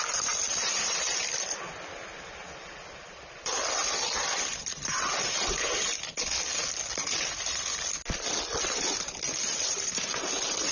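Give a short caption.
Cooking sounds: a steady hiss with frequent clinks and clatter.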